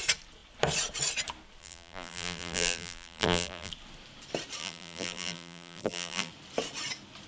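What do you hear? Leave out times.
A cleaver chopping raw mutton into chunks on a thick wooden chopping block: a run of irregular knocks.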